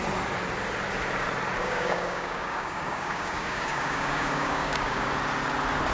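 Car cruising at highway speed, heard from inside the cabin: steady road noise with an even engine hum.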